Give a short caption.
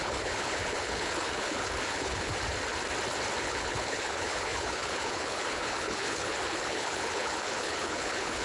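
Stream water rushing steadily over and through a beaver dam, the flow swollen after days of rain.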